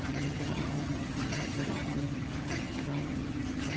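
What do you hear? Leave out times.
Automatic aluminum foil loaf pan production line running: a steady hum under regular, repeating metallic clicks and clatter from the pan machine's moving parts and the foil pans.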